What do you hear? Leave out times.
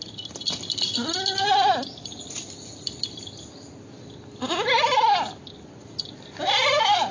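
Goats bleating.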